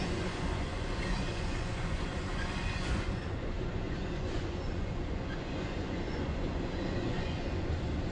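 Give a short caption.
A BNSF intermodal freight train's flatcars, loaded with highway trailers, rolling steadily past: a continuous noise of steel wheels running on the rails.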